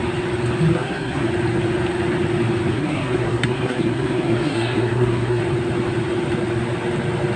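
A steady mechanical hum with one constant low tone, with a faint click about three and a half seconds in.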